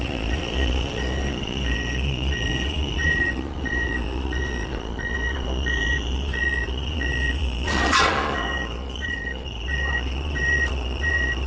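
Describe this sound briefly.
Forklift reversing alarm beeping at an even rate over the low hum of the forklift's engine.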